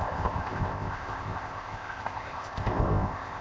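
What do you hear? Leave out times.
Running noise inside a Kintetsu 1620-series electric train at speed: a steady rumble and rush of wheels on rail. A few sharp clicks stand out through it.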